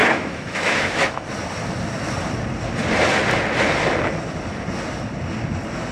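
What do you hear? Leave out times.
Hurricane wind and storm surf.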